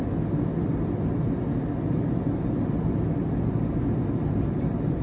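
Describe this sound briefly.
Steady low cabin noise of a jet airliner in flight, the drone of engines and rushing air heard from inside the passenger cabin.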